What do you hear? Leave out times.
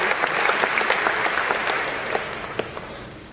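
A large audience applauding.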